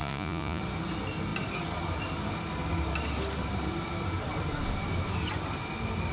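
Roti cooking on a hot flat griddle, with sharp metallic clinks of a spatula on the pan about every second and a half over a steady low hum.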